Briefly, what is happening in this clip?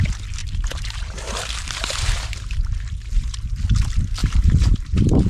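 Shallow wetland water sloshing and splashing as it is worked by hand.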